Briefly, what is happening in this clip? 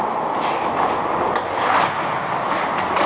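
Ice hockey skates scraping and carving on the ice as players skate.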